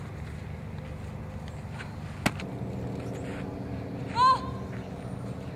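A single sharp crack about two and a half seconds in, typical of a bat hitting a softball for a fly-ball drill, over a steady low background hum. About two seconds later comes a brief, loud, high-pitched call that rises and falls, the loudest sound here.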